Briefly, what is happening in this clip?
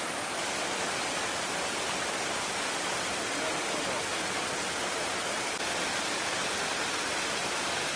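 Waterfall.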